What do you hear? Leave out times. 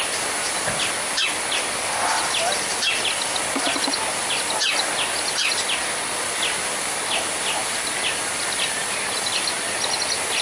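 Barbu d'Uccle bantam hen dust bathing: quiet scratchy rustles and flicks of dry soil and feathers.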